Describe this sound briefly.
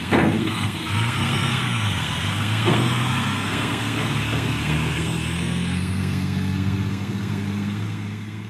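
Heavy off-road dump truck's diesel engine running steadily, rising and falling a little in speed.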